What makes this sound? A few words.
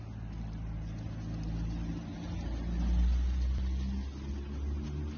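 car engine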